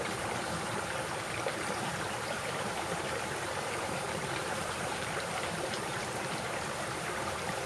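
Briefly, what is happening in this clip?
Shallow rocky stream running steadily over stones and a small cascade, a continuous rush of water.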